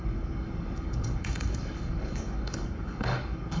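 Computer keyboard being typed on: a few scattered keystrokes, the loudest about three seconds in.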